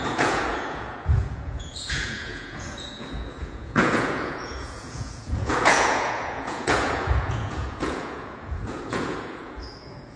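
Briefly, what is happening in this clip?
Squash rally.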